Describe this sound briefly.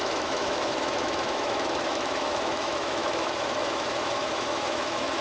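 Electric vegetable chopper running, its blade spinning in a steel bowl and chopping tomatoes and green peppers to a fine mash. The motor runs steadily.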